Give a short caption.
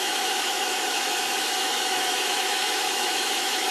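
A steady mechanical whir and hiss with a constant hum running under it, broken by a few short light knocks.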